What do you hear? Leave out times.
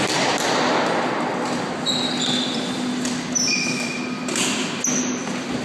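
Floorball play in a reverberant sports hall: trainers squeaking on the court floor and plastic sticks clacking against the ball and each other, with running footsteps.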